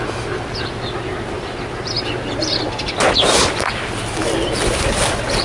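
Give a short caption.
Small birds chirping on and off, faint, with a few short louder noises.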